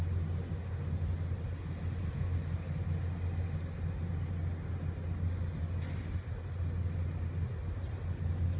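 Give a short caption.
Steady low engine rumble from the cruise ship Concerto as it manoeuvres slowly alongside the quay.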